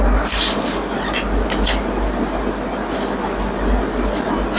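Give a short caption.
Plastic-covered tarot cards being handled: several short sharp taps and rustles as cards are pulled from the deck and set down on the table.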